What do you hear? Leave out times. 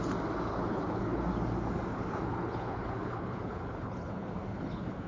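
Outdoor ambience.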